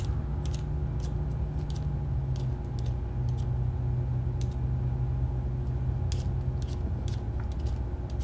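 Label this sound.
vegetable peeler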